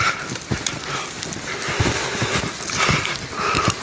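Footsteps trudging through deep, soft snow: irregular dull crunching thuds, a few each second.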